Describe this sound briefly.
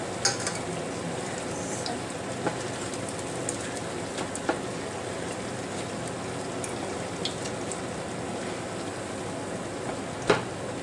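Fleischkrapfen (meat-filled pastries) frying in hot fat: a steady sizzle with a few sharp clicks now and then.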